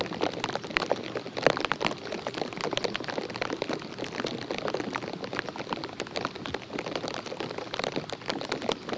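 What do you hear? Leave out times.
Water drops falling around the microphone: a dense, irregular ticking of drops over a steady hiss.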